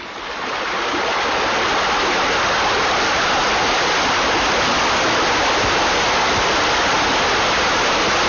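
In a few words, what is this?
spa spillover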